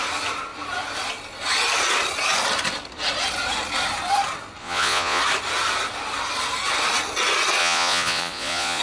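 A slot car running laps on a plastic track: its electric motor and pickup braids on the rails make a noisy hiss that swells and fades as the car passes close by and goes round again.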